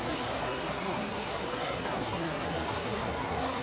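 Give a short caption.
Two Direct Rail Services Class 68 diesel locomotives running light and approaching at low speed, their engines running with a steady drone.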